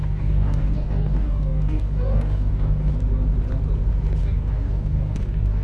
head of an island, arcades, Mitte, Berlin, Germany - walking, clogs
river traffic and another light turn of S-bahn train tracks ... seems only curves in the city are train and river curves ... rain starts
Sonopoetic paths Berlin
4 September 2015, ~16:00